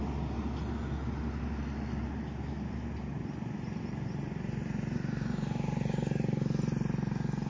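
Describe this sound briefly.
Heavy diesel trucks, among them a Hino FM2P LPG tanker, driving past with a low steady engine drone.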